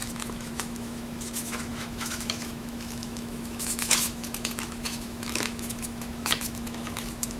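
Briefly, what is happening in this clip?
Cardstock paper crinkling and crackling in short, irregular bursts as a narrow strip is rolled and folded back by hand.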